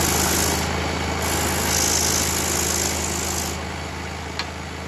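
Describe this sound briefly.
Pégas 21-inch scroll saw running with a fine sanding band fitted, a steady motor hum under a hiss as foam polystyrene is sanded against the band.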